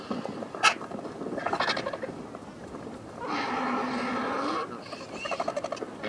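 Vultures squabbling at a carcass: harsh, drawn-out calls and rattling chatter, with a sharp click about half a second in. The longest call runs for over a second near the middle, and another comes near the end.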